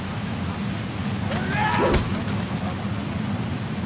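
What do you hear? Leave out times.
Heavy rain pouring down.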